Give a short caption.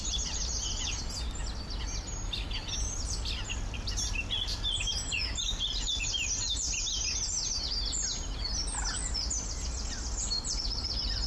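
Dawn chorus: many songbirds singing and chirping at once, with rapid trills and short calls overlapping, over a low steady background rumble.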